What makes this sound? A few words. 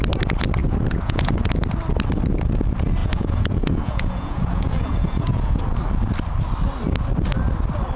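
applause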